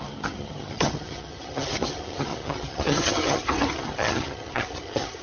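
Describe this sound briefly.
A large cardboard shipping box being opened by hand: a series of cardboard knocks and thumps as the flaps are pulled back, with scraping and rustling between them.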